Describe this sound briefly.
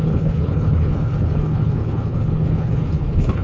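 MAN NG 313 articulated bus's diesel engine running steadily with a low hum, heard from on board.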